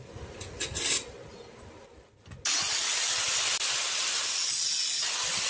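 A few light metal clinks as steel parts are handled, then an angle grinder switches on about two and a half seconds in, whining up to speed and running steadily and loudly.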